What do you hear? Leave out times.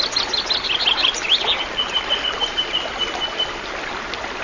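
Running water of a shallow stream with high chirping calls over it, including one held high note; after a brief cut, the steadier rush of water pouring over a small weir.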